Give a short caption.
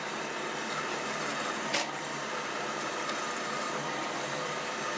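Pedestal drill presses running, a twist drill bit cutting into steel with coolant trickling onto it. The sound is steady but changes abruptly several times.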